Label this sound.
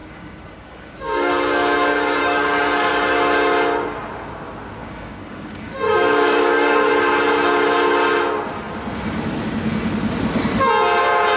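train horn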